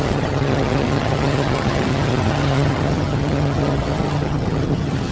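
Strong wind buffeting the microphone over the rush of choppy sea water, a steady noise heaviest in the low end.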